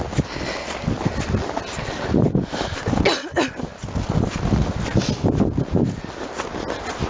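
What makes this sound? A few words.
footsteps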